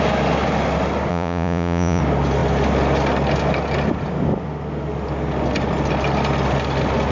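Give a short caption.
Mustang MTL20 compact track loader's diesel engine running steadily under varying load as the machine drives and turns on gravel on its rubber tracks.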